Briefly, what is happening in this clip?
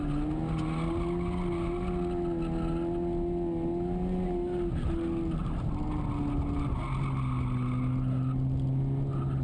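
Honda Civic rally car engine driven hard, heard from inside the cabin.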